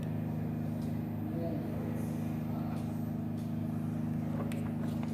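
Simulated engine sound of a small single-engine propeller plane, a steady low drone from the flight simulator's speakers, with a couple of sharp clicks near the end.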